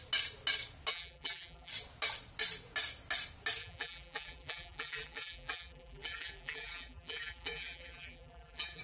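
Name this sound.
spoon and bowl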